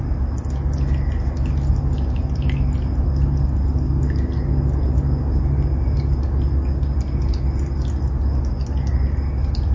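Summer night ambience: a steady low hum, with a continuous high trill of night insects over it. Scattered faint clicks and a soft short call about every three seconds can also be heard.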